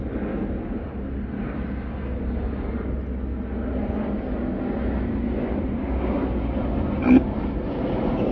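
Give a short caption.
Spirit box radio scanner sweeping through stations: a steady hiss of radio static that slowly grows louder.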